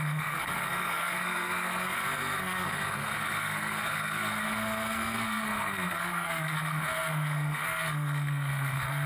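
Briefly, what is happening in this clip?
Onboard sound of an open-wheel single-seater racing car's engine at race pace. Its pitch climbs and falls again and again.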